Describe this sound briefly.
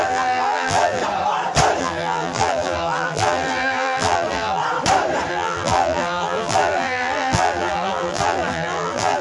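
Shia matam.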